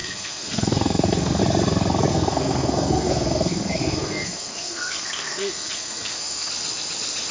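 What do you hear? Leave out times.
An Asian elephant rumbling and growling in three long, deep calls.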